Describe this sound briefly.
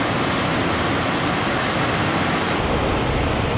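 Ocean surf breaking, a steady rushing roar of waves.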